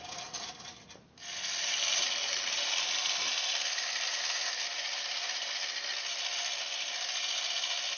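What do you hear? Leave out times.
Clockwork motor of a restored post-war Tri-ang Minic toy double-decker bus running.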